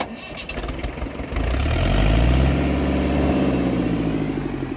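An engine starts with a sharp click and runs with an even, rhythmic throb. It grows louder about one and a half seconds in and eases off near the end.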